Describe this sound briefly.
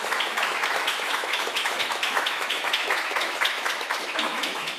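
Audience applauding.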